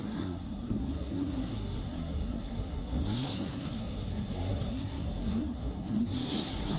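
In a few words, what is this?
car engine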